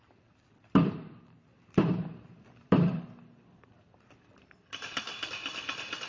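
Three slow, heavy drum beats about a second apart, each ringing briefly, then a continuous dense rattle that starts near the end.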